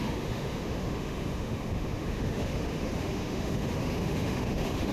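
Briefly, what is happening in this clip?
Sea surf washing steadily onto a sandy beach, with wind rumbling on the microphone.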